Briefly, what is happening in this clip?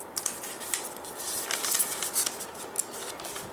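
A small cardboard toy box being opened and its contents handled: irregular rustling and crinkling with sharp clicks, in two busy spells with a single dull thud between them.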